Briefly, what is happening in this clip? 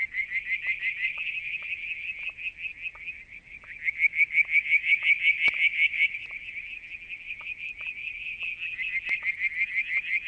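A night chorus of calling animals.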